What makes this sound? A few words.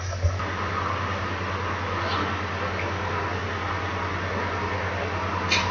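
electrical hum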